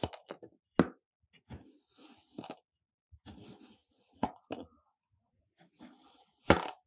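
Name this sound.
kinetic sand cutting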